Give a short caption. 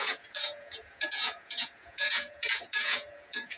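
Metal spoon scraping and clinking against the sides of a metal wok while stirring a thick chicken stew.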